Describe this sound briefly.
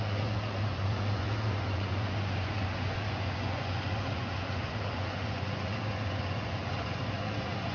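Large diesel engine running steadily with a deep, even hum.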